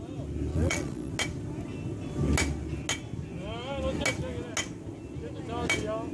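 Blacksmith's hammer striking hot steel on an anvil while forging an offset into a leaf. The blows come in four pairs, each pair about half a second apart, each strike a sharp ringing clang.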